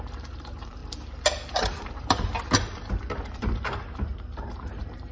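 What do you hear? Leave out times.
Metal ladle knocking and scraping against the side of a cooking pot as thick curry gravy is stirred.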